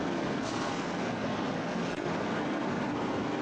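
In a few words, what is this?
factory machinery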